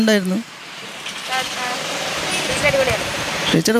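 Road traffic noise from passing vehicles, growing louder over a couple of seconds in a pause between a man's speech.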